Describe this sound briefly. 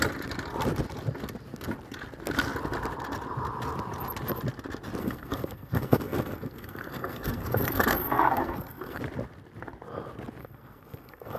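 Mountain bike rattling down a rough dirt trail: irregular clatter and knocks from the chain and bike parts over the bumps, with tyre and wind noise.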